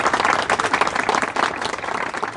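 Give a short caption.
Applause from a crowd: many hands clapping.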